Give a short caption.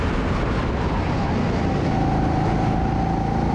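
A go-kart's motor driving laps.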